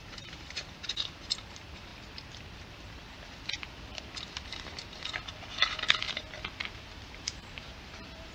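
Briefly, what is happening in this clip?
A red squirrel scrabbling at a hanging pumpkin feeder and the nuts beneath it makes clusters of light clicks and scratches, coming in several short bursts over a faint background.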